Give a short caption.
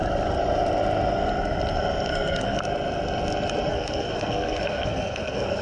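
Underwater sound picked up by a submerged action camera.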